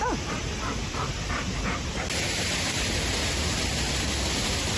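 Steady rushing of a waterfall, many thin streams pouring down a cliff face, setting in sharply about two seconds in; before that, a quieter open-air background.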